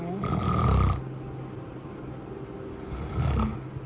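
A sleeping man snoring: two loud snores about three seconds apart, the first longer and louder.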